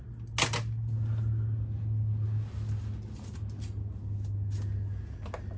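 Handling sounds from styling a wig on a block: a sharp click about a second in, then a few light clicks as the hair is sectioned and combed, over a steady low hum.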